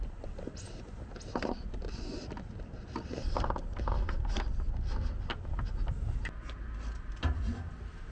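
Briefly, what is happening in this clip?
Handling noise from working solar panel cables with hand tools.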